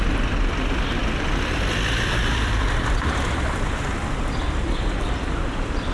Berlin: Vermessungspunkt Friedel- / Pflügerstraße - Klangvermessung Kreuzkölln ::: 05.07.2013 ::: 18:27
Berlin, Germany